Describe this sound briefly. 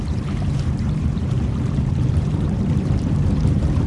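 Shallow stream water rushing over stones, a steady noisy rush that grows gradually louder.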